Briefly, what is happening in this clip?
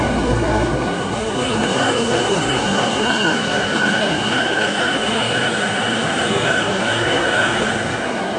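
JR East E231-series electric commuter train running, first a rhythmic low rumble.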